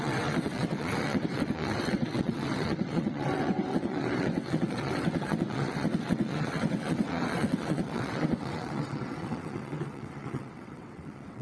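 Passenger train passing close by at speed: a diesel locomotive and then its coaches, wheels clattering rapidly on the rails over a loud rushing noise. The noise fades in the last few seconds as the train draws away.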